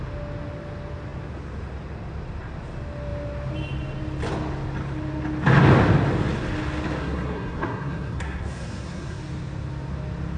Midnight construction noise, Istanbul
construction noise out my window at midnight